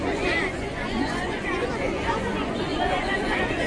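Many people talking at once: a steady chatter of overlapping voices, with no single speaker standing out.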